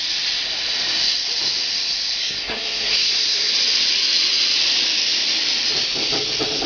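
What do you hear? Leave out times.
Andrew Barclay saddle-tank steam locomotive hissing loudly and steadily as it blows off steam.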